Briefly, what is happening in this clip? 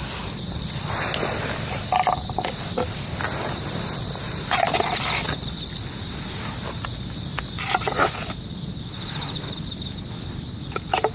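Insects trilling: a steady, unbroken high-pitched trill throughout.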